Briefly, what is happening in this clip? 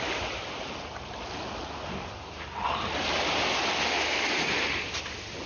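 Small waves lapping and washing onto a sandy Black Sea beach.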